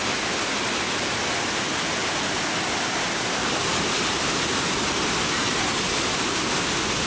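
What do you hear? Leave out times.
The steady, loud rush of a large waterfall: the Caroní River pouring over the La Llovizna falls.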